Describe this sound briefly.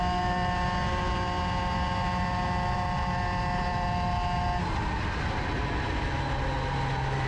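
Two-stroke moped engine, tuned with a Polini 50W kit and a BOOST cylinder head, running flat out at a steady high pitch.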